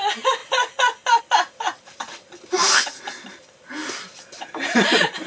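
People laughing: a quick run of short ha-ha pulses, then breathy gasps of laughter and a few more bursts near the end.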